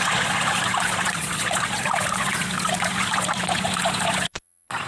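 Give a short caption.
Muddy irrigation water running along a dry earthen field channel: a steady trickling, gurgling rush full of small crackling clicks.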